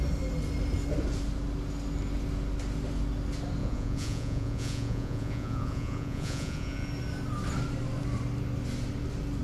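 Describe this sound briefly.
Inside a C751B metro train in motion.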